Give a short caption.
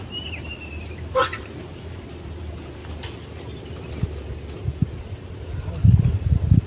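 Riverbank ambience.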